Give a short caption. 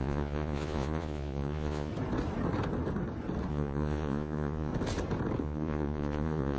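Steady wind rush on the microphone of a moving motorcycle at road speed, mixed with tyre and engine noise from the bike.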